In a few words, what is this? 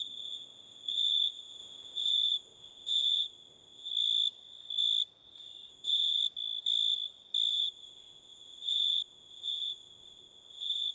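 cricket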